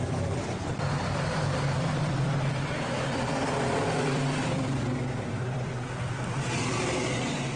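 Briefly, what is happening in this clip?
Engines of classic and muscle cars running as the cars drive slowly past one after another, a steady low engine note that shifts in pitch and character each time a different car takes over.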